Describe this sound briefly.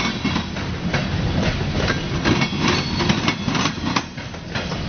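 Freight train of covered hopper cars rolling past close by: a steady rumble with the wheels clicking and clacking over the rail joints.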